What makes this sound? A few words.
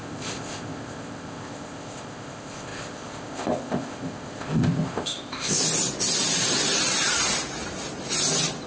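bed sheet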